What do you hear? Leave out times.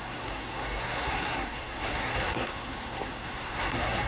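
Hobby knife scoring through a sheet of glue-hardened napkin laminate along a ruler: light, repeated scratchy strokes.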